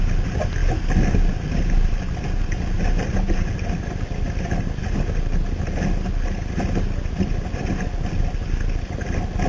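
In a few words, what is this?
wind and water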